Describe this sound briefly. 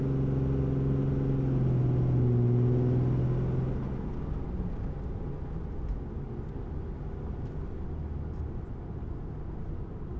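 A 2012 Ram 2500's 6.7L Cummins turbo-diesel with a 5-inch straight-pipe exhaust, emissions deleted and on a custom hot street tune, heard from inside the cab.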